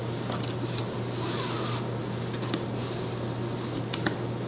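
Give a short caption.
Light rubbing and scattered small clicks of handwork on a workbench, over a steady low hum.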